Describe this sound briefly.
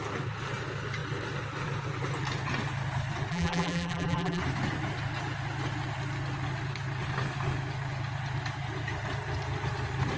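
John Deere tractor's diesel engine running steadily under load while pulling a rotary tiller through soil, the engine note mixed with the tiller's churning rattle.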